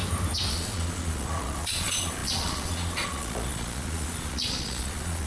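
Small hand-tool clicks and metallic clinks from fitting a disc onto a 4½-inch angle grinder, with a sharp pair about two seconds in, over a faint steady low hum.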